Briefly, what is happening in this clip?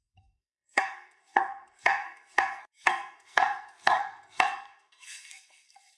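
Chef's knife slicing a peeled banana on a wooden cutting board.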